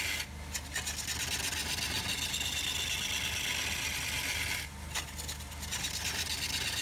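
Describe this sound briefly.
A wood lathe spins a log while a hand-held turning tool cuts deep grooves into it: a continuous rasping cut with a whine that falls in pitch through each cut.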